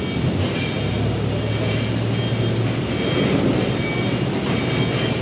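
Steady rushing noise of jet aircraft engines on an airport apron, with faint thin high whining tones above it.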